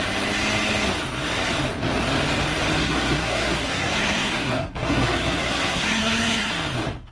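Countertop blender motor running hard, grinding raw shad fillets and shrimp into a thick paste; its pitch repeatedly rises and sags as the heavy mix loads it. It stops briefly near the end and starts again.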